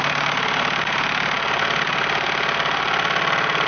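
Makita LXT cordless impact driver hammering steadily, a fast even chatter from its hammer-and-anvil mechanism, as it slowly drives a 3-inch screw into a wooden stud against heavy resistance. It is very loud.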